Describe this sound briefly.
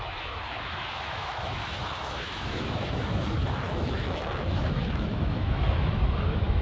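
Saab 35 Draken's afterburning turbojet at full afterburner during a takeoff and climb-out.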